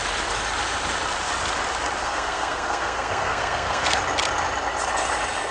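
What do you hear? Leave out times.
Heavy Tatra dump trucks driving past, their diesel engines running under load.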